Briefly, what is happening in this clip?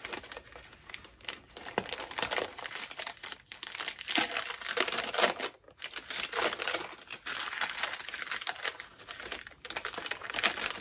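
Close-miked chewing and crunching of gaeseong juak, a fried glutinous-rice cake.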